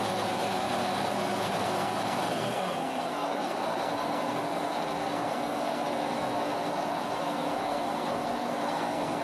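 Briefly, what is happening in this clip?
Mack EM7 inline-six diesel of a dump truck running steadily while the dump body is lowered on its PTO-driven hydraulic hoist.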